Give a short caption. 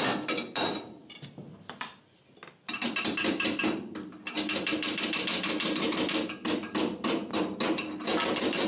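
Steel hammer striking the hub of a Swaraj 8100 combine harvester's belt pulley, metal on metal, to knock the pulley off its shaft.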